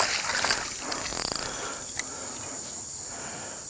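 Insects chirring steadily at a high pitch in the background, with a few faint clicks in the first second and a half.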